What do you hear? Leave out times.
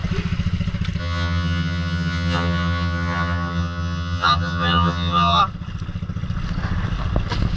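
Small outrigger boat's engine running steadily, with water splashing at the microphone and voices calling out several times.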